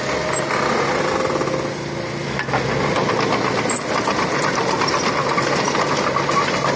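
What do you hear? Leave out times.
Komatsu D20P bulldozer's diesel engine running steadily under work.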